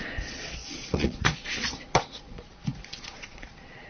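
Paper panels and cardstock slid and shifted by hand on a tabletop: quiet paper rubbing with a few soft taps and rustles, mostly in the first two seconds.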